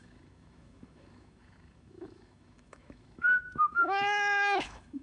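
A couple of short whistled notes, then a Maine Coon cat gives one loud, steady meow of under a second in answer to the whistling, which it hates.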